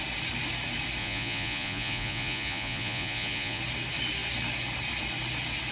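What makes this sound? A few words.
hiss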